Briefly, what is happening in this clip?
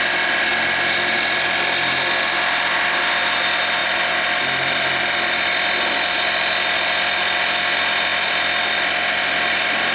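Optimum BF20L mill-drill, converted to CNC, running its spindle while an end mill cuts pockets in an aluminium bar: a steady, even machine whine.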